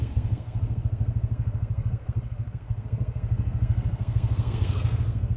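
Motorcycle engine running, a low rumble with a fast, even pulse. Two short high chirps come about two seconds in.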